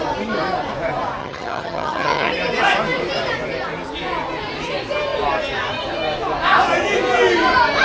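Many overlapping voices of players and sideline spectators chattering and calling out at a youth football match, with louder shouts near the end.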